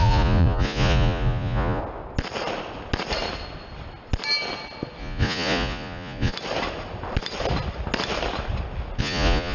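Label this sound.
gunshot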